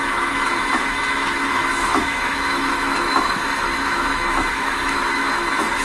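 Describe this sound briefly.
Zebra GK420d direct thermal label printer running continuously as it feeds out a strip of labels.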